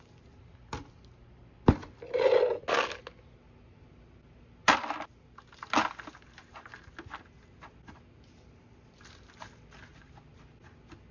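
Straw crackling and rustling as hands pull it apart and push it into a plastic bucket. There is a sharp click a little under two seconds in, louder scrunches around two to three, five and six seconds in, and lighter ticks after.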